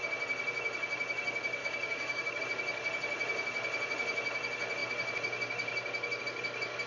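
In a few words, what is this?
milling machine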